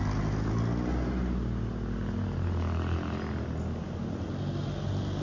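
Street traffic, with a motor vehicle engine running close by as a steady low hum.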